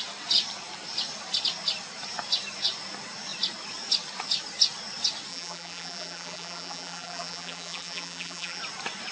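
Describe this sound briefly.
Baya weavers chattering.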